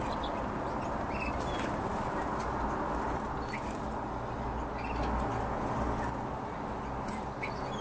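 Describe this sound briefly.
Caged songbirds, among them European goldfinches, giving short high chirps and call notes scattered throughout. Underneath is a steady background noise.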